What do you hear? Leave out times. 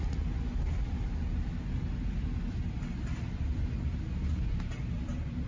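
Cabin noise of a moving ADL Enviro400EV battery-electric double-decker bus: a steady low road rumble with no engine note, and a few light clicks and rattles from the interior fittings.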